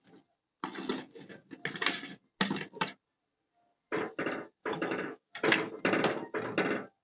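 Fried elephant yam pieces being scraped off a plate into a pan of gravy, then a ladle stirring in the pan: a run of short, irregular scrapes and knocks of utensil on plate and pan.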